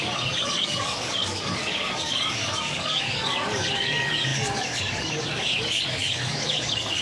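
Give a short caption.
A dense chorus of many small caged birds chirping and twittering at once, fast and unbroken throughout.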